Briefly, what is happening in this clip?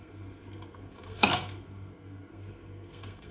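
A knife cutting through a crisp tahdig rice crust on a ceramic plate.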